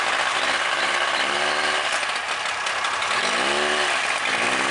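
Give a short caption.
Small tracked snowmobile engine running hard and smoking blue, typical of a two-stroke.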